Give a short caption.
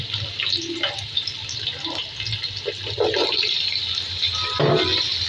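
Vegetables sizzling in hot oil in a pot while a wooden spatula stirs them, with irregular scrapes and knocks against the pot.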